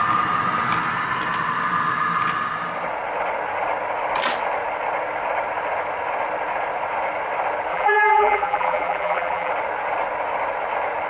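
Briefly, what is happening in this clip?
H0-scale model V36 diesel locomotive running along the track, a steady motor and wheel noise that grows gradually louder as it nears.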